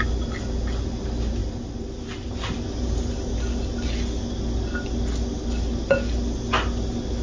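Spatula mixing shredded cheese filling in a glass mixing bowl, with a few light taps and two sharper clinks against the glass a little after six seconds in, over a low steady hum.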